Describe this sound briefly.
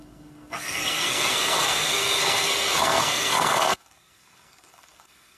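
Electric hand mixer running with its twin beaters in a glass bowl, creaming butter with caster sugar.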